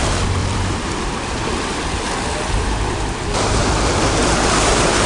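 Ocean surf washing onto the shore, with wind rumbling on the microphone. About three and a half seconds in, the sound changes abruptly and the surf gets a little louder.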